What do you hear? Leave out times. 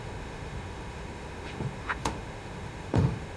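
Car door clicks open.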